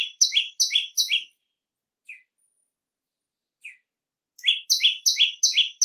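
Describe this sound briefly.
Tailorbird (prenjak lumut) giving its loud, shrill call.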